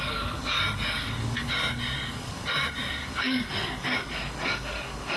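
A woman breathing in short, ragged gasps, about one every second.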